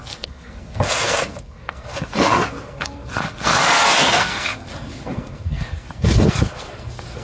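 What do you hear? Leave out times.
Rustling and rubbing handling noise in irregular bursts, like fabric and a phone brushing against the microphone.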